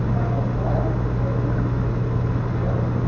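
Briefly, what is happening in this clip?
Steady low hum with an even hiss of room noise behind it.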